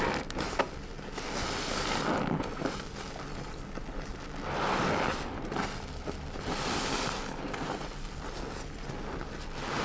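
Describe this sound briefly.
A large car wash sponge soaked with soapy water, squeezed again and again.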